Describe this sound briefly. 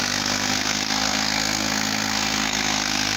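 Massey Ferguson 240 tractor's three-cylinder diesel engine running under heavy load, pulling a trailer piled with sugarcane.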